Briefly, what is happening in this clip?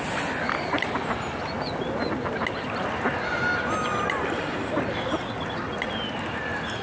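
Waterfowl calling: a busy mix of overlapping honks and quacks with short, higher cries, and a few sharp clicks scattered through.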